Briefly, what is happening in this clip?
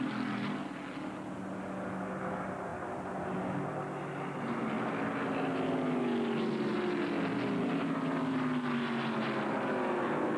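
NASCAR Winston Cup stock cars' V8 engines running at racing speed.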